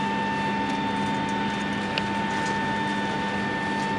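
Steady hum of an airliner cabin: the even rush of the ventilation with a constant high-pitched tone over it, and one faint click about two seconds in.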